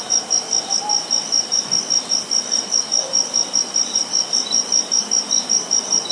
Crickets at night (2)
Crickets at night.
Location: Nono, Cordoba, Argentina.